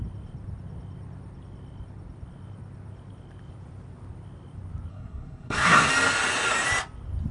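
Cordless power drill run in one short burst of about a second and a half on PVC pipe, whining up to speed at the start and then holding steady.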